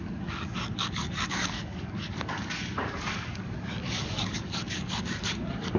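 Irregular short scraping and rubbing strokes from hands working on a surface, over a low steady hum.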